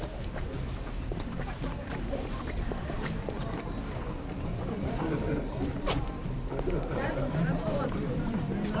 short soundwalk around the flea market, a crazy chinese (?) woman is talking to everyone in chinese but no one has a clue what she's saying
the city, the country & me: april 17, 2011